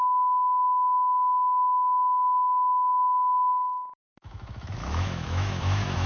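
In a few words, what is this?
vehicle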